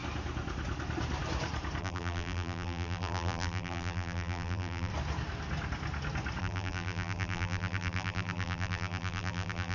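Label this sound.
steam whistle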